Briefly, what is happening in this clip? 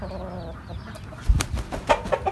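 Chickens clucking steadily.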